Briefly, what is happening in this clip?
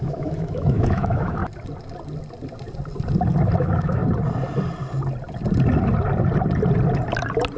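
Diver breathing through a hose-fed regulator underwater.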